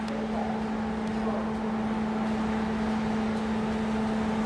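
Romanian EA-class electric locomotive moving a rake of passenger coaches away. It gives a loud, steady hum on one even pitch with fainter higher tones above it.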